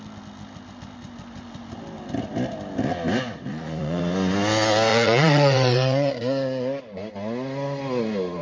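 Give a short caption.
Dirt bike engine revving hard in repeated bursts, the pitch rising and falling with the throttle as it climbs a steep hill.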